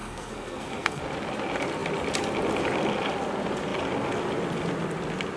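Wheeled suitcase rolling across a wooden stage floor, a steady rumble that grows in the middle and eases off near the end, with a few sharp clicks.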